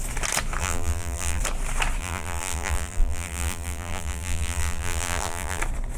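Paper rustling and crinkling as the pages of a LEGO instruction booklet are handled, turned and unfolded, in scattered short rustles. Near the end there is a brief steady tone, the loudest sound.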